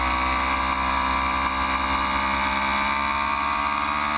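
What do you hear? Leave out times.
Ducati Panigale V4's V4 engine at racing revs.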